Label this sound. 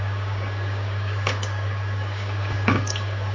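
mouse click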